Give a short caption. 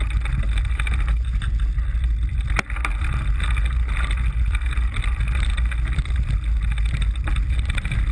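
A bicycle rolling slowly over brick paving, heard through a camera mounted on the frame by the chainring.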